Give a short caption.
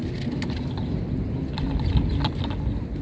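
A steady low rumble with scattered light clicks and taps from a plastic-bottle fishing hook rig being handled.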